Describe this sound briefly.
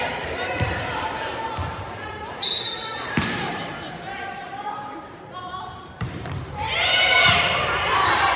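Volleyball rally in a gym hall: players calling and shouting, with sharp smacks of the ball being struck and hitting the floor, echoing.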